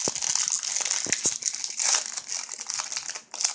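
Crinkling of a shiny foil baseball card pack wrapper (1992 Classic Draft Picks) as it is peeled open by hand and the cards are slid out, with many small crackles. It eases off about three seconds in.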